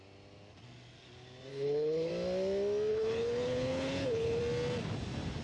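A vehicle engine accelerating hard: its pitch climbs steadily for about three seconds, drops suddenly at a gear shift, then holds on the next gear.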